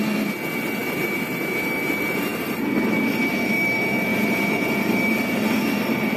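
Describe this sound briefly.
Helicopter cabin noise in flight.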